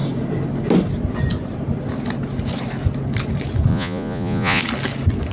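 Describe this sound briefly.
Close-up eating sounds of fried puris being torn by hand and chewed, with many small wet clicks and crackles.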